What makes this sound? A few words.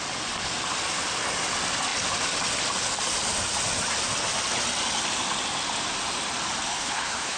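car tyres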